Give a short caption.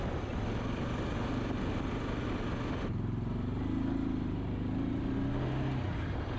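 Honda Big Red 300 quad's freshly rebuilt single-cylinder four-stroke engine pulling away and driving off, fading as it goes.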